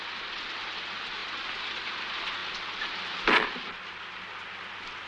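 Steady rain hissing, with one sharp knock about three seconds in.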